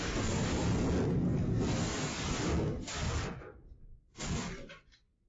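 Burning battery storage case: a loud, rushing hiss of fire that cuts off about three seconds in, then flares again briefly about a second later before dying away.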